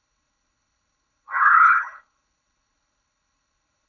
Sound effects > Animals
Siamese Cat Yowls
My Siamese cat, Sydney, doing a concert in the bathtub. He loved the echo effect. I think that last note was his comment, "OK, That wasn't too bad." Recorded with an iphone, room tone cut down with Audacity.